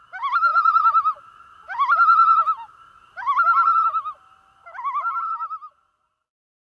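Common loon giving its tremolo call: four quavering phrases about a second apart, each sliding up into a rapid wavering, echoing between phrases.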